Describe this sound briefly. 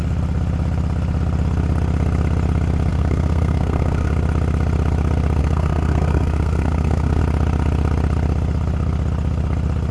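Motorcycle engine running steadily while being ridden, a loud, even low rumble.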